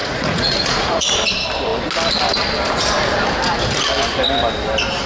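Badminton play on a hardwood gym floor: shoes squeaking briefly and repeatedly, and a few sharp racket hits on the shuttlecock, the clearest near the middle and near the end.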